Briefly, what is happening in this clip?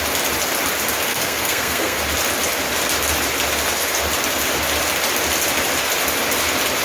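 Steady rain falling on garden foliage and wet paving, with individual drops ticking close by now and then.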